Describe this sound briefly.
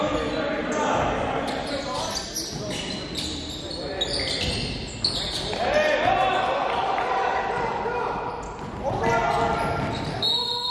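Indistinct players' voices and calls through a live basketball game in a large gym, with a basketball bouncing on the hardwood court.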